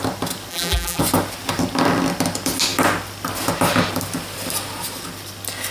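Square of origami paper being folded and creased by hand: irregular crinkling and rustling with scattered crackles, the sharpest about three seconds in, then it dies down after about four and a half seconds.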